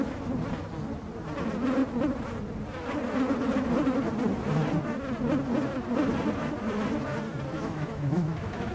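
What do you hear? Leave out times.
Bees swarming around their hive in an agitated, angry state: a dense, continuous buzzing of many overlapping wingbeat drones at slightly different pitches, steady throughout.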